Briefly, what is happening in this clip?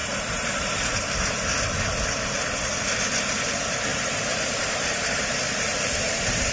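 Eurocopter EC135 helicopter starting up on the ground, its twin turbine engines spooling up: a high whine rising steadily in pitch.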